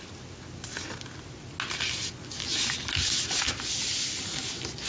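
Sheet of printer paper being folded and creased by hand: rustling and sliding strokes, with a sharp snap a little under two seconds in and louder swishes about three seconds in.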